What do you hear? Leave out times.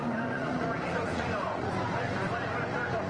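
Street stock race car's V8 engine idling, with indistinct voices talking over it.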